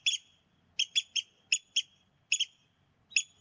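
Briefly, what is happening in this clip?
Eurasian oystercatchers calling.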